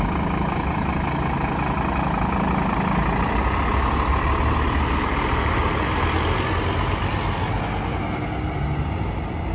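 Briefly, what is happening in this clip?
Street traffic around a diesel fire truck.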